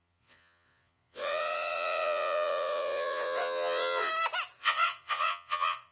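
Young baby crying: one long steady wail starting about one and a half seconds in, then a quick run of short sobbing cries.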